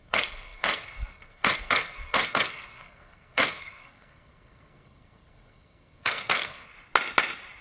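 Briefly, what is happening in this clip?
Limited-division competition pistol firing a stage string. About eight shots come in quick succession.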